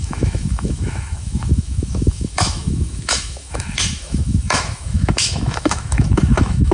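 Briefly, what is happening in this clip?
Footsteps on a dirt hiking trail with dry leaves, uneven thuds.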